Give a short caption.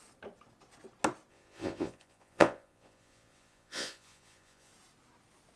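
A heavy in-wall speaker being set down and shifted on a small wooden end table: a series of knocks and clunks.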